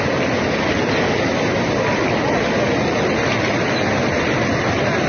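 Floodwater rushing steadily over and across a road bridge, a continuous loud rush of moving water.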